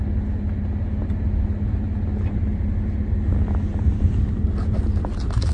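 Pickup truck engine idling with a steady low rumble and hum. Near the end comes a brief run of rustling and scraping as a gloved hand handles the snow-covered fabric spare-tire bag.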